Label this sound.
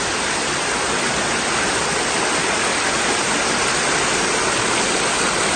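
waterfall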